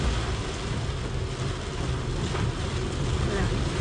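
Steady low rumble inside a car's cabin as the car drives through a flooded street in heavy rain, water spraying up around it.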